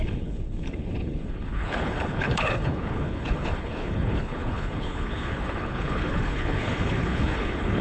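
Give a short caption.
Handling knocks and clicks on a pole-mounted action camera and paragliding harness gear.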